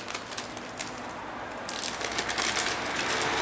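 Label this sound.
plastic bag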